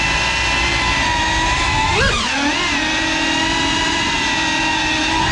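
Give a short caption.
Motors and ducted propellers of a 3.5-inch cinewhoop FPV drone whining steadily in flight.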